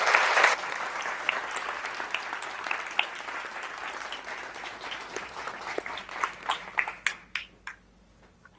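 Audience applauding: dense clapping that drops off sharply about half a second in, then thins to scattered individual claps that die away near the end.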